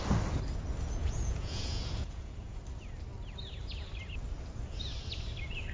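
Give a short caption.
Outdoor ambience of birds chirping over a steady background hiss.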